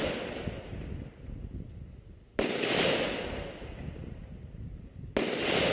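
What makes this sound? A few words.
rifle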